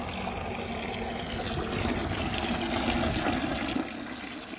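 A stream of dirty water from a wet tile saw's tray pouring and splashing into a partly filled plastic bucket, fading away near the end.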